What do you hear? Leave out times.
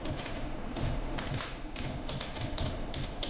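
Computer keyboard typing: keys struck in quick irregular runs with short pauses, over a steady low hum.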